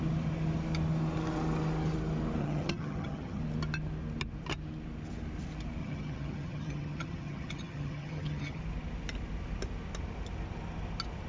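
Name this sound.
vehicle engine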